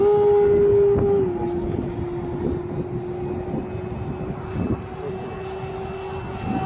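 E-flite Maule RC plane's electric motor and propeller whining in flight. The steady tone rises in pitch and gets louder shortly after the start for just over a second, then settles lower and steady.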